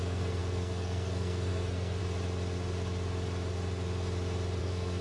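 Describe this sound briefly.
Single-engine floatplane's piston engine and propeller running steadily in flight, a constant low drone.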